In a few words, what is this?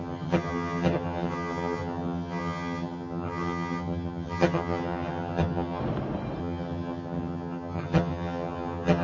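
car alarm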